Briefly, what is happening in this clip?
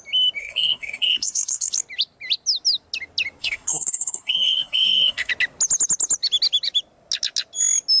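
Brown-chested jungle flycatcher (sikatan rimba dada coklat) singing: bursts of rapid high chirps, trills and short falling whistles, in phrases broken by brief pauses.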